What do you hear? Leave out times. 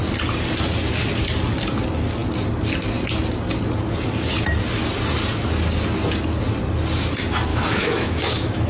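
Close-up eating sounds from a glazed braised pork knuckle: wet chewing and lip smacking, sticky meat pulled apart by hands in plastic gloves, as many small irregular clicks and smacks.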